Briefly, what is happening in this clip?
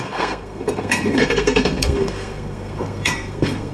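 Handling noise: a paper job sheet rustling and chromed pot-metal trim parts being moved.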